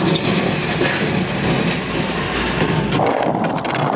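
Skateboard wheels rolling over tiled stone pavement, a steady rumble. A run of sharp clicks comes near the end.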